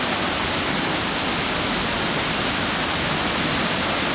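Steady rush of a stream's white water tumbling over rocks, an even noise at a constant level.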